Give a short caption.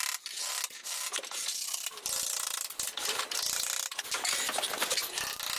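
A steel chisel levering the glued laminate edging strip off the edge of a chipboard worktop. A dense, continuous run of rapid clicking, cracking and scraping as the strip is worked loose along the edge.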